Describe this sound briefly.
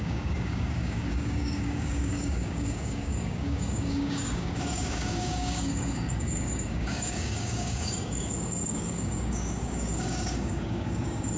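A New Jersey Transit commuter train running past: a steady rumble of wheels on rail.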